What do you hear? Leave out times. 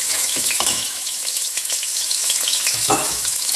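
Sliced onions sizzling in hot ghee in a pot, a steady frying hiss.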